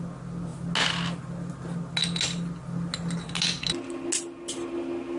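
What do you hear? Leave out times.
Small metal parts of a motorcycle starter motor being worked with pliers and handled.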